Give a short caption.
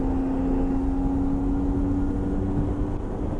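Triumph Tiger motorcycle running steadily along the road, heard from a helmet-mounted camera: a low engine hum under wind and road noise.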